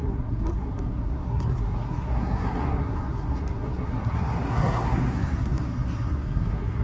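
Steady low background rumble, with a few faint clicks and two brief rustles about two and a half and four and a half seconds in.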